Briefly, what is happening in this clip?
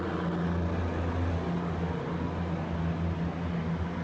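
Taiwan Railway DR2700 diesel railcars pulling out of the station and passing close by: a steady low diesel engine drone with wheel and rail noise.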